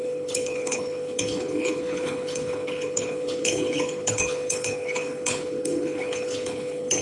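Metal teaspoon stirring honey into tea in a ceramic cup, clinking irregularly against the cup's sides, over a steady hum.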